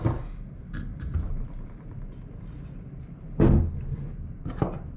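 Knocks and clicks from a kayak pedal drive being turned over and handled on a table, with the loudest thump about three and a half seconds in.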